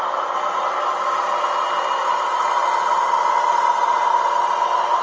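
Steady running noise of H0e model trains moving on the layout, an even mechanical hum with no sharp knocks.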